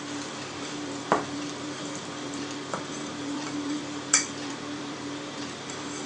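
Hands stretching and folding soft sourdough bread dough in a bowl, the stretch-and-fold done during the dough's rise. Quiet handling sounds with a few short knocks against the bowl, the sharpest about a second in and about four seconds in, over a steady low hum.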